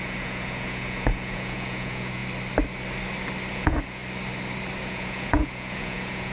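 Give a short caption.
Single-engine light aircraft's piston engine and propeller droning steadily, heard inside the cabin.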